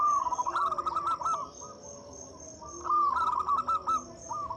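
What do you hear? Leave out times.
Zebra dove (perkutut) cooing.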